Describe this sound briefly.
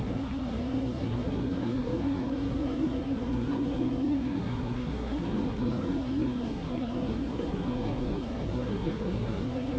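Commuter train in motion heard from inside the passenger coach.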